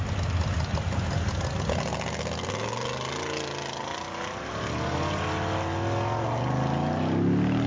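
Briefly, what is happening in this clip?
Several custom hot rods and classic cars driving past one after another, engines accelerating as they pull away, the engine note climbing several times.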